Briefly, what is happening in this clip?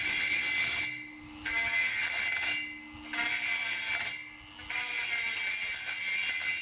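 Handheld rotary grinder with a burr grinding through the steel wall of an LPG gas cylinder, opening up a ring of drilled holes into one hole. It runs with a high steady whine, and is let off briefly several times, its pitch falling and rising again as it slows and spins back up.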